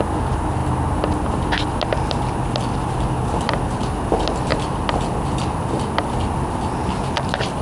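Ridden horse moving over arena footing: irregular sharp clicks and knocks, bunched closer together near the end, over a steady low rumble.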